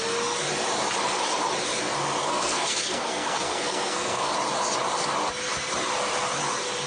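Vacuum cleaner running steadily, its hose nozzle held over a remote control's rubber button membrane to suck off dust. The motor winds down near the end as it is switched off.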